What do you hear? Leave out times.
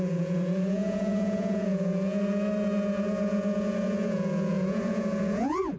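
FPV racing quadcopter's motors running at a steady pitch with small dips and rises.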